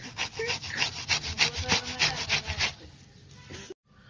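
Ripe palmyra palm fruit pulp being scraped against a stainless steel box grater, in quick rasping strokes about five a second. The strokes stop about three seconds in.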